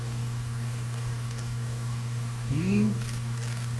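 Steady electrical hum over a hiss: the noise floor of a computer microphone recorded with its noise suppression switched off.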